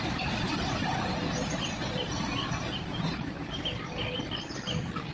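Freight train of petroleum tank wagons rolling away on the rails, its rumble fading steadily, while a small bird chirps repeatedly over it.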